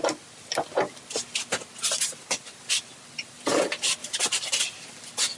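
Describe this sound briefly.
A screw-on lathe chuck being broken loose and taken off the threaded spindle nose.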